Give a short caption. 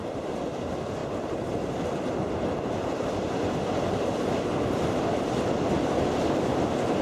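Passenger train running at speed, with a steady rumble of carriage wheels on the rails heard from the carriage window.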